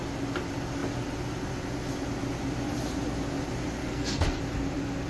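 Sanremo commercial espresso machine running steadily with an even hum while a shot is pulled, and a single sharp click about four seconds in.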